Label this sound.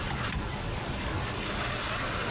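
cracker press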